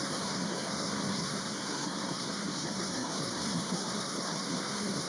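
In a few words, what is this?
noise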